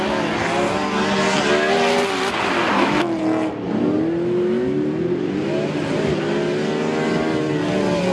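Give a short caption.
LS-swapped V8 of a drift BMW E92 M3, heard first from inside the cabin as a steady loud drone at constant revs.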